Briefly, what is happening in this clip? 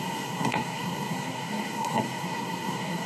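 Chunks of solid coconut oil being handled and added to a plastic measuring jug on a kitchen scale.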